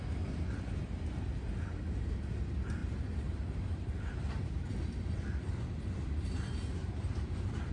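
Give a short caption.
Freight train rolling past at close range: a steady low rumble of its freight cars on the rails.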